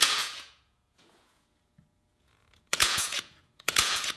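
Porter-Cable pneumatic stapler firing 3/8-inch staples into a treated 2x4: three sharp shots, each trailing off in a brief hiss. The first comes shortly after the start; the other two come about a second apart near the end.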